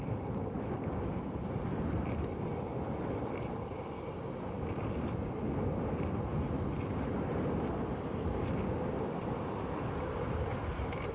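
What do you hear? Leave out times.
Longboard wheels rolling on an asphalt path: a steady rumble that grows gradually louder as the board gathers speed.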